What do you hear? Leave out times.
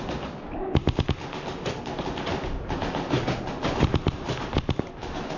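Airsoft guns firing in rapid bursts.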